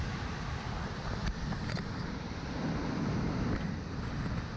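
Strong wind buffeting the microphone over breaking surf: a loud, steady rush heaviest in the low end.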